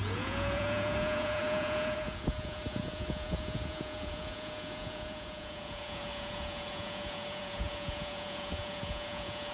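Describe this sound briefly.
Zelmer Elfa canister vacuum cleaner switched on.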